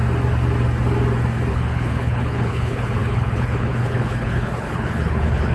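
Steady low machine hum with a faint hiss over it.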